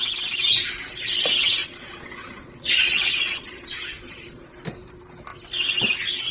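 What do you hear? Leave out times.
Budgerigars (parakeets) in a cage making short, scratchy high-pitched bursts of chatter, mixed with the rustle of wings, collard leaves and seed.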